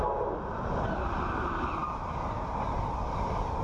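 Train running along the track: a steady, loud rumble and rattle of wheels on the rails.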